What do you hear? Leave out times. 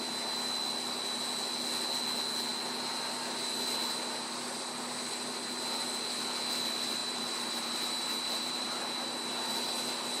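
Monolayer blown film extrusion line running: a steady drone of motors and moving air with a constant high-pitched whine.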